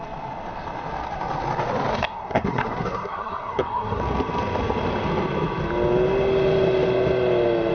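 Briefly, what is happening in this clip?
Skateboard wheels rolling on concrete.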